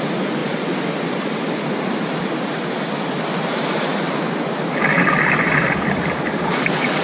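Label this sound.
ocean surf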